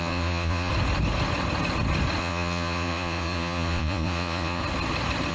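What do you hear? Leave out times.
Scania R420 truck's diesel engine running steadily with a steady whine over a low rumble while its hydraulic loader crane is being operated.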